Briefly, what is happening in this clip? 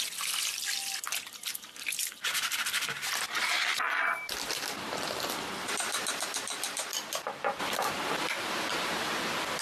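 Kitchen preparation sounds: a spoon clinking and scraping in a small ceramic bowl as seasonings are mixed.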